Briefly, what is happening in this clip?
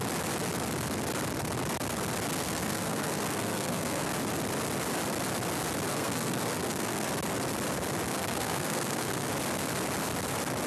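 Helicopter cabin noise in flight: a loud, steady rush of engine and rotor noise heard from inside the cabin.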